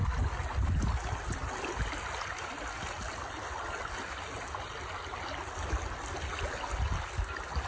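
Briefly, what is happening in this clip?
Shallow mountain stream running over rocks, a steady rushing and splashing of water.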